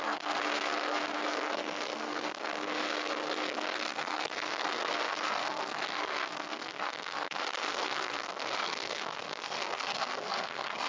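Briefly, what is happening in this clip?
Modified Yamaha FZ150i single-cylinder four-stroke, bored to 63 mm, cruising at highway speed with a steady engine drone, heavily mixed with wind rushing over the microphone and tyre noise.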